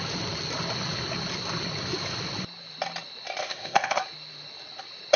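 Water running and trickling under a steady high-pitched tone. About two and a half seconds in, the sound drops abruptly to something quieter with a few sharp knocks and clicks, the loudest near the end.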